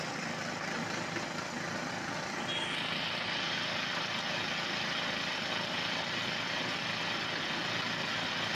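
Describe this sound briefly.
Small engine running steadily, driving the flywheel and rollers of a sugarcane juice crushing machine.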